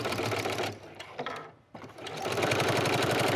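Electric sewing machine fitted with a walking foot, topstitching a fabric strap at a fast, even stitch rate. It stops for about a second after a second and a half, then runs again.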